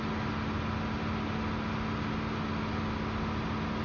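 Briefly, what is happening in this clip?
Farm tractor engine running steadily under way.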